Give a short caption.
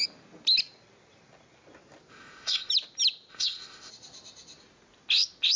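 Lesser green leafbird (cucak ijo mini) singing loudly.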